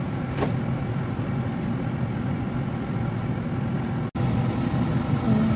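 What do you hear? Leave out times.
Steady hum of a kitchen appliance, made of several even tones, with a few light clicks.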